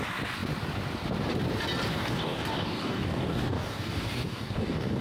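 Wind buffeting the microphone on a moving motorcycle, a loud, dense rumble over road and traffic noise. It eases off a little near the end.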